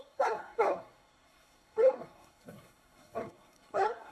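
A dog barking repeatedly: about eight short, sharp barks at an uneven pace, some in quick pairs.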